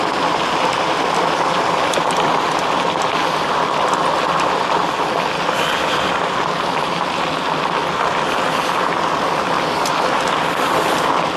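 Steady hiss with scattered faint ticks from a mountain bike rolling along in light drizzle: rain and tyre noise together.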